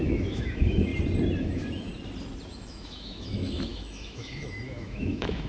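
Songbirds chirping in a forest, with the low rustle of footsteps on the forest floor during the first two seconds and a single sharp click near the end.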